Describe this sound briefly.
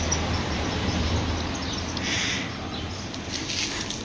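Rustling and scraping of a dog's plastic cone collar as the dog moves about on a tiled floor.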